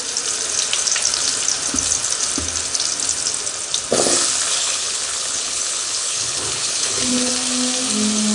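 Cubes of elephant foot yam sizzling in hot oil with curry leaves in a shallow metal pan: a steady hiss with small crackles. There is a single knock about four seconds in, as more pieces go into the pan.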